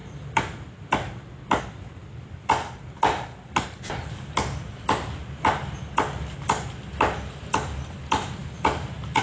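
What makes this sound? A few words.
chopping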